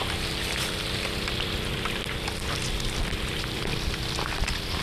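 Scattered faint ticks and light rustles, with one sharper click a little over two seconds in.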